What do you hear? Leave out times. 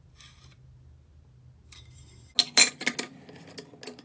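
Metal clinks and clicks of a chisel and a Veritas honing guide being handled and seated against the guide's angle-setting jig.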